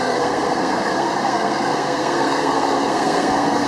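Motorboat engine running steadily while the boat is under way, a continuous even drone with the rush of the hull through the water.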